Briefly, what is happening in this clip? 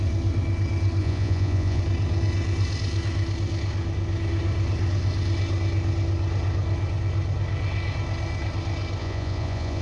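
Diesel-electric freight locomotive running, a steady low engine drone that fades slowly as the locomotive draws away.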